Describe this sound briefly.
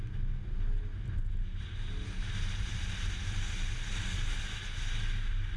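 2013 Scion FR-S on a dirt rallycross course: its flat-four engine running under load, mixed with the rush of wind and of tyres on loose dirt.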